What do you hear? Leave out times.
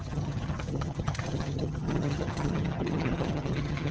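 Wind rushing over a helmet-mounted camera's microphone during a fast downhill mountain-bike descent, with a steady low rumble from the tyres on dirt and rock. Frequent short knocks and rattles come from the bike jolting over rough ground.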